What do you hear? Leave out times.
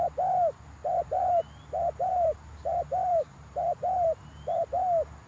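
Spotted dove (terkukur).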